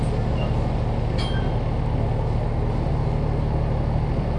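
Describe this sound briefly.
Diesel engine of an SMRT MAN A95 double-decker bus idling steadily at a stop, heard from the upper deck inside the bus.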